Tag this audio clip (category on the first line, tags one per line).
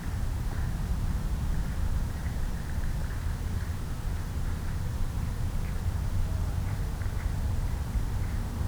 Soundscapes > Nature
phenological-recording
meadow
soundscape
raspberry-pi
field-recording
natural-soundscape
alice-holt-forest
nature